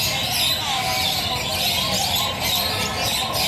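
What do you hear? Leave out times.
Many birds calling at once: a steady chorus of short rising-and-falling whistled calls overlapping with high chirping.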